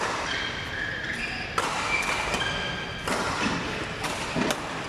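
Badminton rally: sharp racket strikes on the shuttlecock, several hits one to two seconds apart, with short shoe squeaks on the court mat between them, echoing in a large hall.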